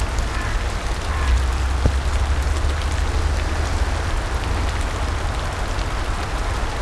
old tree, river Drava, Loka - rain
Starše, Slovenia, 22 February 2015